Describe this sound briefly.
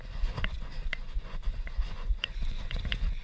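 YT Industries Capra CF mountain bike descending rough dirt singletrack at speed, heard from an onboard camera: a steady low rumble of wind and trail buzz with frequent sharp clicks and rattles from the bike.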